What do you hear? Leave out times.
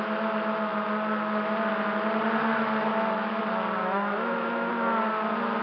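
MJX Bugs 3 quadcopter's brushless motors and propellers whining steadily, heard from the camera it carries.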